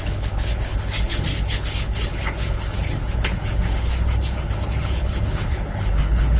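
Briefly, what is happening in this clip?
Hands scrubbing a whole lemon with a gritty white powder in a ceramic bowl, cleaning the peel: steady rubbing of skin on peel, full of small crackles from the grains.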